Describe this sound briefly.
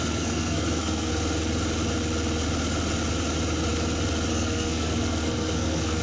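Single-engine light aircraft's piston engine and propeller running steadily in flight, a constant low drone heard inside the cockpit.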